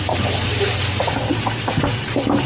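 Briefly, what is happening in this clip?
Scattered light clicks and knocks from hands working on a Samsung washing machine's plastic pulsator, over a steady hiss.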